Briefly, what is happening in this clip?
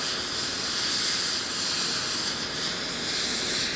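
Airbus H135 twin-turbine helicopter running on the ground with its main rotor turning: a steady turbine whine over rotor noise.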